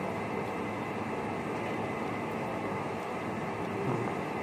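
Steady, even background noise with no distinct events, the kind of hiss a running air conditioner or fan makes in a small room.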